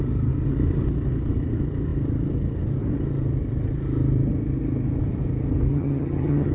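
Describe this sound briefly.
Honda Fat Cat's single-cylinder four-stroke engine running steadily while being ridden, its note rising and falling slightly with the throttle.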